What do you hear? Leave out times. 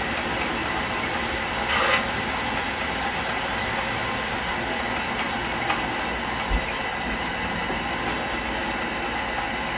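Steady hiss of water running through the supply pipe and Badger water meter as the toilet tank refills, with a few faint clicks.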